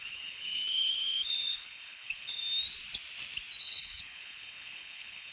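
A bird's high, thin whistled call in several drawn-out notes that step and glide upward, over the steady hiss of the nest-cam microphone.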